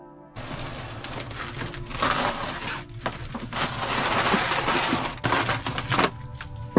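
Split firewood logs clattering and knocking against each other as they are piled by hand into a firewood carrier, with a few separate sharp wooden knocks near the end.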